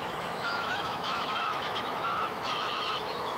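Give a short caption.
Lakeside morning ambience: a steady hum of distant road traffic.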